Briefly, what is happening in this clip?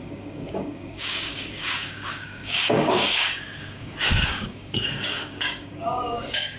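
Budgerigar preening close by: a run of small clicks and rustles from its beak and feathers, with a few soft chirps mixed in.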